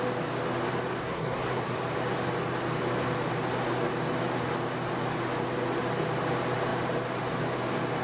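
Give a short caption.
Sandblaster nozzle blasting abrasive onto a glass panel, etching the bare glass around a liquid resist: a steady, unbroken hiss.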